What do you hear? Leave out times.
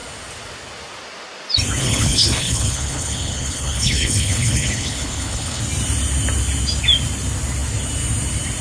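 Outdoor background of a steady high insect drone with short, high bird chirps scattered through it and a low rumble underneath.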